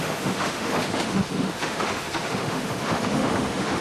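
Steady rain falling in a thunderstorm: an even hiss with scattered faint drop ticks.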